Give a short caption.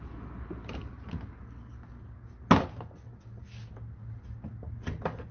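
Plastic lower front fascia of a Jeep Grand Cherokee WK2 being pried off by hand: scattered sharp clicks and knocks as its clips are levered and pop loose.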